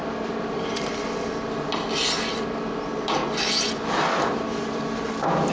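Knife blade scraping against the cut metal lid and rim of a tin food can in several short scrapes, the loudest a little past the middle, as the lid is pried up and the blade drawn out; a knock near the end.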